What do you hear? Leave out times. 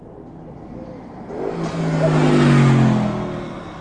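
Mercedes-AMG GT's twin-turbo V8 engine passing at speed.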